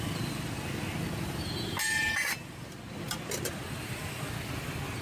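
Steady rumble of street traffic. About two seconds in, a short metallic scrape and ring as a stainless steel lid is set onto the small baking pan, followed by a few light clicks.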